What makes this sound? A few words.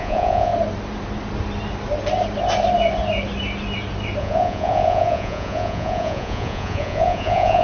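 dove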